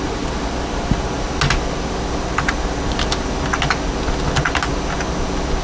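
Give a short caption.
Typing on a computer keyboard.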